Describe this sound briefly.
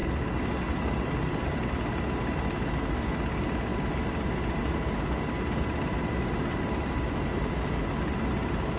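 Helicopter engine and rotor noise heard from inside the cabin: a loud, steady drone with a constant high whine running through it.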